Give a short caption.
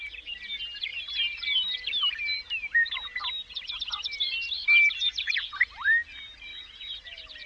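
A dense chorus of many songbirds singing at once: overlapping chirps, quick trills and whistles, some sweeping down in pitch.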